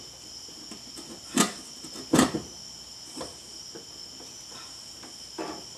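Screwdriver clicking and knocking in the Dodge Omni's wiper linkage pivot as it reams out the replacement bushing so the arm will slide on. There are two sharp clicks about a second and a half and two and a half seconds in, then a few fainter knocks, over a steady high-pitched background ringing.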